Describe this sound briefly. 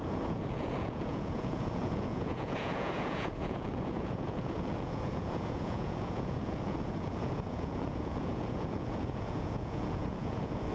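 Honda CBR900RR FireBlade's inline-four engine under way at road speed, almost buried under heavy wind rush on the camera microphone.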